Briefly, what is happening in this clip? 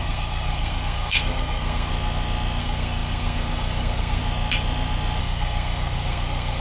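Steady electrical mains hum and hiss on an old reel-to-reel videotape soundtrack, with faint steady high tones.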